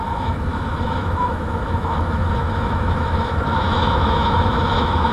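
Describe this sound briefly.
Steady rolling noise of a bicycle moving along an asphalt street, with a faint steady whine running through it.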